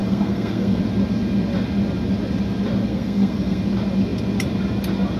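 Steady cabin drone of an airliner taxiing to its gate: a constant low hum from the engines and cabin air, with two short ticks about four and a half seconds in.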